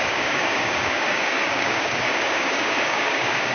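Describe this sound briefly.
Steady rain falling on broad garden leaves and grass, an even hiss of drops.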